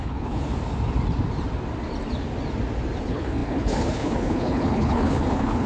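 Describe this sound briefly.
Street traffic going by.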